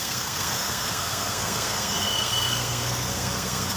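Auto-rickshaw riding along, its motor giving a steady low hum under continuous road and wind noise through the open sides. A brief faint high tone sounds about two seconds in.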